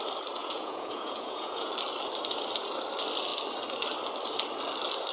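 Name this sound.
rain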